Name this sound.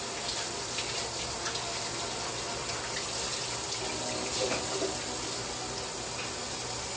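water tap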